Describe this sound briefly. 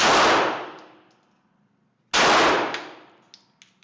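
Ruger SR9 9mm pistol firing eleven shots, each ringing on in the echo of an indoor concrete range.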